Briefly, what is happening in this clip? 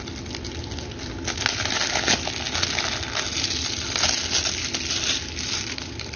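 Plastic shrink wrap being picked at and torn off a Blu-ray case. A few sharp clicks and taps of the case being handled come first.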